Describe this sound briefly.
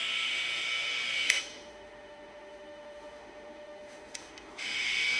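Cordless hair trimmer with a T-blade buzzing while edging a mustache and chin, in two stretches of steady high buzzing separated by a quieter hum, each ending in a short click.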